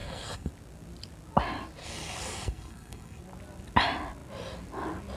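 A person eating by hand close to the microphone: short breathy exhales and sniffs between bites, with a few sharp clicks, the loudest about three and a half seconds in.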